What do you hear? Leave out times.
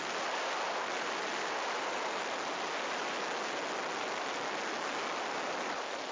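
Loud, steady rush of wind over the camera worn by a wingsuit pilot in fast flight, an unbroken even noise.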